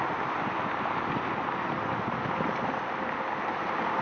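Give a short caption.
Jet engines of a Boeing 787 Dreamliner at taxi power: a steady rush with a steady low hum on top.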